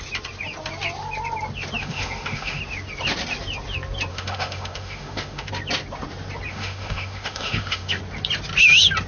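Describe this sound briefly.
Young meat chickens peeping and clucking.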